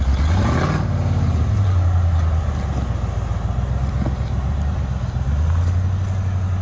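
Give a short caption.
Modified off-road 4x4 engines running under load and revving as the vehicles climb a steep dirt slope, the pitch rising and dropping.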